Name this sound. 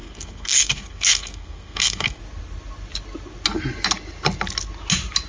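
ratchet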